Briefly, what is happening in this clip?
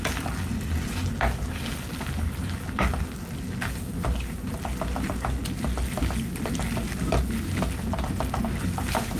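Wooden spoon stirring and scraping thick, sticky caramelized coconut meat and muscovado sugar in an aluminium pan on the heat, with irregular sharp knocks of the spoon against the pan over a steady low hum.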